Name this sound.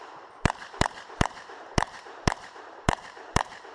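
pistol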